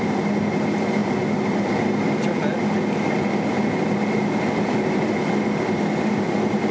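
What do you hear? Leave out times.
Cabin drone of a Cessna Silver Eagle 450's Rolls-Royce 250 turboprop engine and propeller in steady cruise, heard inside the pressurised cabin: a constant low hum with a thin high whine above it.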